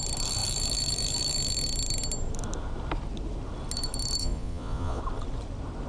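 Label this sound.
fishing reel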